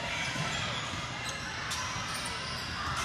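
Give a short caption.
Volleyball play in a gymnasium: the ball being hit and bouncing on the hardwood, sneakers squeaking on the court, and players' and spectators' voices, all echoing in the hall.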